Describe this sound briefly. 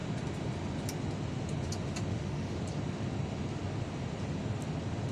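Steady low hum and rumble of a parked airliner, heard from inside the cabin, with a few faint clicks.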